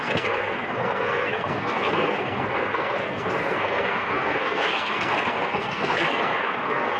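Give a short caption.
Passenger coaches of an Indian Railways express rushing past at speed, their wheels clattering over the rail joints in a steady loud rush.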